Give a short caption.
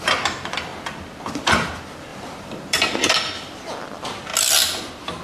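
Ratcheting wrench clicking as it backs off the threaded rods of coil-spring compressors on a car's front strut, releasing the compressed spring.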